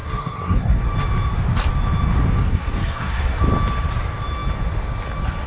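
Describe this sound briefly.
Heavy machinery rumbling, with a steady high-pitched beeping tone over it and a few light knocks.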